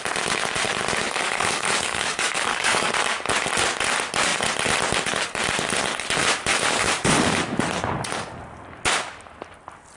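Firecrackers going off in rapid succession, a dense crackle of many small bangs a second for about eight seconds, with two louder single bangs near the end before it dies away.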